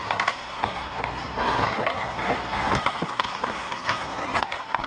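Ice hockey skates scraping and carving on the ice, with sharp clacks of sticks and puck against the goalie's pads and the ice as players crowd the crease. The loudest knocks come a little after three seconds and again near the end.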